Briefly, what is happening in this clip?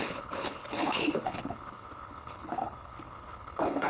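A dry instant-ramen noodle block tipped out of a paper cup into a ceramic bowl: a rustling scrape.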